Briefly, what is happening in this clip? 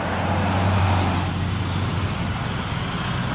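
Road traffic.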